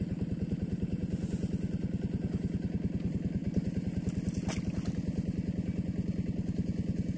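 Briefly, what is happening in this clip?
A small engine running steadily at an even speed, with a rapid regular chugging pulse that does not change, and a couple of faint clicks over it.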